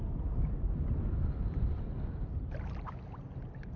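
Wind buffeting the microphone: a steady, uneven low rumble, with a short cluster of clicks about three seconds in.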